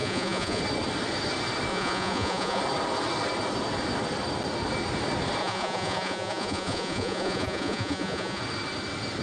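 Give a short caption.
Jet engines of an Antonov An-124 cargo plane running on the ground: a continuous rushing noise with a steady high whine.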